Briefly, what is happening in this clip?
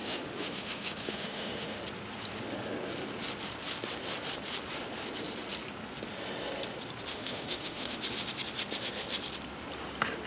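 Toothbrush scrubbing tarnish off a small brass model locomotive part.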